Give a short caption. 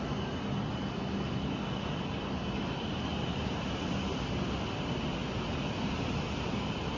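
E5 series Shinkansen pulling out of the station.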